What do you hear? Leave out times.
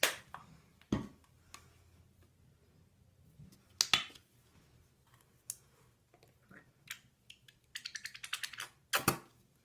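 Shower gel squeezed from a plastic bottle onto crumbled bubble bars in a metal mesh strainer: a string of separate sharp clicks and squelches.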